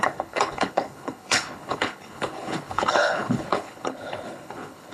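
Lego bricks clicking and clattering as plastic pieces are handled and searched through: a quick, irregular series of sharp little clicks with some rustling between them.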